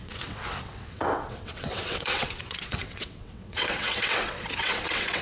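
Small nail-art items being handled and set down on a tabletop: a few separate clicks, then a quick run of clicking and rattling near the end.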